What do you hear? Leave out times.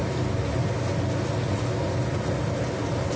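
Kitchen range hood exhaust fan running with a steady hum, with now and then a sharp clink of a cooking utensil against the wok.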